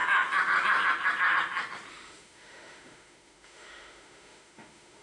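A man laughing: a loud, drawn-out laugh for about two seconds that then dies away.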